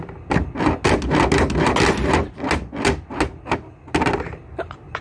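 A cat smacking a plastic cat flap with his paw, the flap clattering against its frame in a fast run of knocks, then lighter, sparser taps from about four and a half seconds in. It is the cat's way of complaining that the flap is blocked.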